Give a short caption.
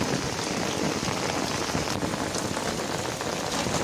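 Steady rain falling and splashing on the ground and on the plastic pipes and tanks of an outdoor hydroponic rig.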